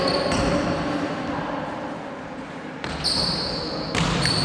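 A basketball bouncing on a gym floor, the hits echoing in the large hall, with a few short high-pitched squeaks and faint voices in the background.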